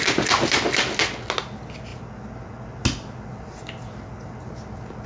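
Plastic shaker bottle being shaken to mix a powdered energy drink into water: rhythmic clacking about four times a second that stops about one and a half seconds in. About two and a half seconds in comes a single sharp click from the bottle's lid.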